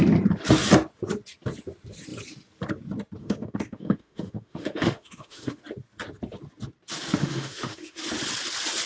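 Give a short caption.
A cardboard box being opened by hand: flaps scraped and pulled apart, with a run of irregular knocks and tearing rustles.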